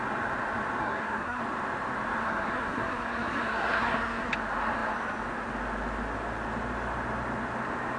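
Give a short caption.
Steady road and engine noise of a moving car heard from inside the cabin, picked up by a dashcam, with a few brief swells along the way.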